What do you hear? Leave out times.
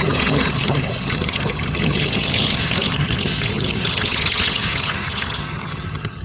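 Junior dragster's small single-cylinder engine running flat out down the drag strip.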